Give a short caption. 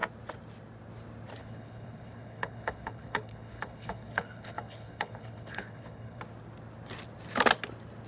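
Light clicks and taps of hands handling black metal ladder parts.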